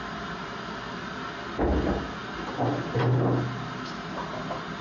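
A person eating with a fork: a couple of knocks of cutlery against a plate and chewing, with a short low hum about three seconds in.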